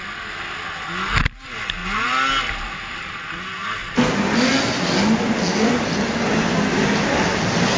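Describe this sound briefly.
Arctic Cat race snowmobile's engine revving up and down again and again as it races over the snocross track, heard from the onboard camera.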